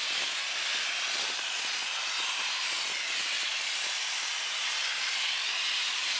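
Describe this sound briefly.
ICEsonic Mighty E dry ice blaster's nozzle blasting dry ice with compressed air onto machinery, a loud, steady hiss.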